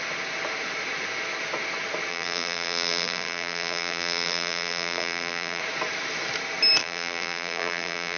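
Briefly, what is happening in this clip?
Metal lathe running with its chuck spinning while the tool facing-cuts a small valve-guide blank: a steady machine hum with high tones, a cutting hiss and light ticks.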